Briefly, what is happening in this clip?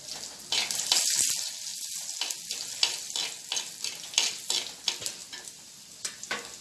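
Dried red chillies and lentils frying in hot oil in a clay pot, sizzling and crackling, stirred with a perforated steel spatula that scrapes and taps against the pot.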